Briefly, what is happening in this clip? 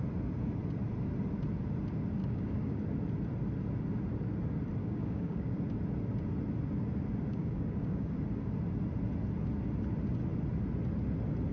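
Steady low rumble inside a Boeing 737-900 cabin in flight, heard from a window seat over the wing: the CFM56-7B engines and airflow over the extended flaps on approach.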